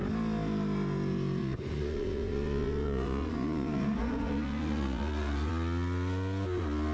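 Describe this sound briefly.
Loud exhaust note of a Yamaha MT-03's 321 cc parallel-twin engine through an SC-Project full CRT carbon exhaust, revving up and falling back again and again as the bike accelerates and slows.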